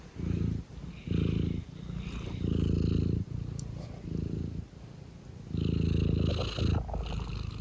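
Domestic cat purring while being stroked, the quiet purr swelling and fading with each breath, about one swell every second.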